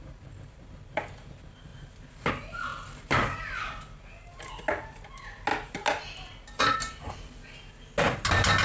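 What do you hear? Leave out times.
A metal spoon clanking and scraping against a metal cooking pot in irregular knocks as cooked chicken and lentil mixture is scooped out into a plastic food-processor bowl.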